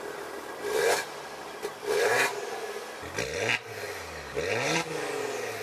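The 3.0-litre twin-turbo V6 of a 2020 Maserati Levante S Gransport, heard from its quad-tip exhaust, is revved in place. It is blipped about four times, each rev rising sharply and dropping straight back to idle.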